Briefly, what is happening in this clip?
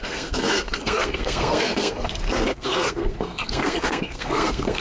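Close-miked eating: a dense, irregular run of biting and chewing sounds as a large sauce-glazed chunk of fatty braised meat is torn into and chewed, with no pause.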